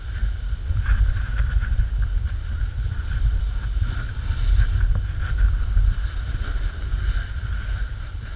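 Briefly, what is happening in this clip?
Snowboard sliding and carving down packed snow, heard through a pole-held action camera: a steady low wind rumble on the microphone with the board's scrape over the snow swelling and fading through the turns.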